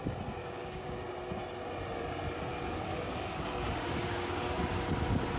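New Holland 5620 CRD tractor's diesel engine running steadily under load at about 2000 rpm while it pulls a tine cultivator through the soil. Wind rumbles on the microphone near the end.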